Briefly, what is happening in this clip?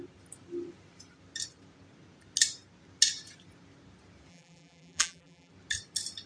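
Thin, dry flakes of multani mitti (Fuller's earth) snapping and crackling as fingers peel the layers apart: a dozen or more short, crisp clicks at irregular intervals.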